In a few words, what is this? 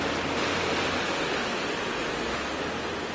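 ocean waves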